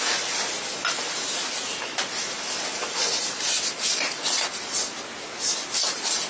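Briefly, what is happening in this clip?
Irregular clicks, taps and short scrapes of hand tools and a small workpiece being picked up, set down and worked on a wooden workbench, with a few sharper knocks.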